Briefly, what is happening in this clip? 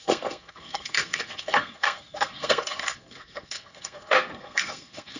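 Hands working cables into plastic clips on an electric unicycle's shell.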